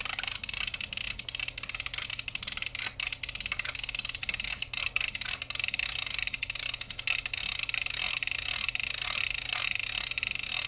Sound effects > Objects / House appliances
A noisemaker ratchet.